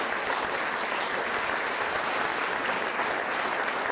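Audience applauding steadily: a dense, even clapping from many hands.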